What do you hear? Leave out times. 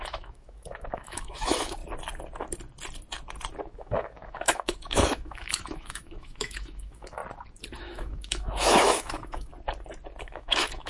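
Close-miked slurping and chewing of noodles.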